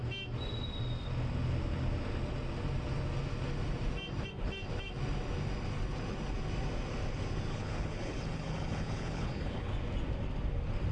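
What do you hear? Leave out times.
Bus engine running and road noise heard from the driver's cab while driving, with rapid, pulsing horn toots.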